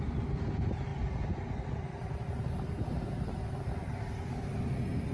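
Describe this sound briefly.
Steady low rumble of road and tyre noise inside the cabin of a slowly moving 2021 Tesla Model 3, an electric car with no engine sound.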